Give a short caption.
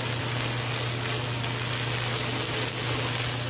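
Liquid nitrogen poured onto a Schott Robax glass-ceramic panel heated to about 650 °C, hissing and sizzling as it boils off the hot glass in a thermal-shock test.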